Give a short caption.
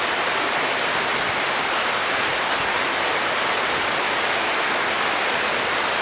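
Creek water rushing and splashing over a shallow rocky ledge: a steady, even rush that never changes.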